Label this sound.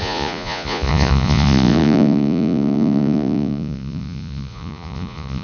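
car engine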